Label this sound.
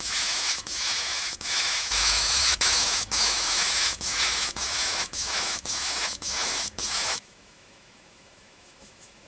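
airbrush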